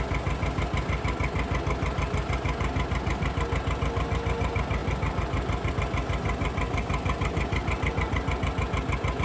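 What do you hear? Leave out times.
John Deere 630 two-cylinder tractor engine running while the tractor is driven, with a steady, even beat of exhaust pulses.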